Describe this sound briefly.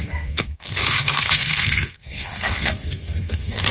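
Close-up rustling and crinkling of tiny paper-and-foil snack packets handled by fingers.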